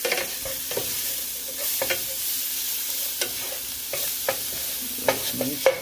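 Bacon, onions and peppers sizzling in a hot pan with a steady high hiss, while a utensil clicks and scrapes against the pan every second or so as the mix is stirred.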